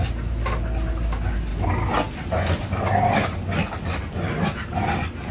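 An American Bully XL and an American pit bull terrier growling and grumbling in play as they tug on a spring-pole rope toy. The vocal sounds come in short repeated bouts, starting about one and a half seconds in.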